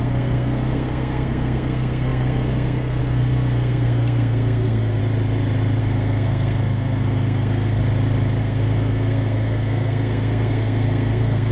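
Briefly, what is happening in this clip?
Yamaha Bear Tracker 250 quad's air-cooled single-cylinder four-stroke engine running steadily under way on a gravel track.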